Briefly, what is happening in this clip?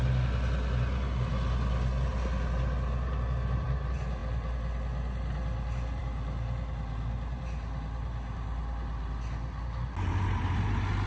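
Diesel engine of a Doosan wheeled excavator running with a steady low drone that rises and falls as the machine works.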